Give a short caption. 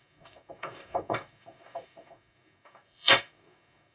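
Scattered handling noises while safety rope is tied around a compressed coil spring: the rope rubs and rustles against the coils, and metal clinks and knocks now and then.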